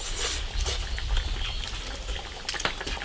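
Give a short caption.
Two people eating from bowls of spicy broth: wet slurping and chewing with frequent small clicks of chopsticks against the bowls, over a low steady rumble.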